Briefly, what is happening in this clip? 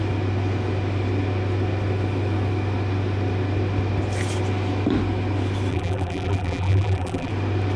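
Steady low hum of a motor or fan running, with a few light clicks and knocks from wooden parts being handled.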